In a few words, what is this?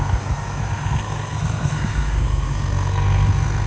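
tractor engine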